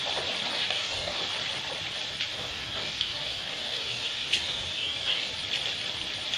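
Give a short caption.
Steady chorus of tropical insects, a continuous high chirring, over the faint trickle of a shallow stream, with a few soft splashes and knocks as a person wades through the water.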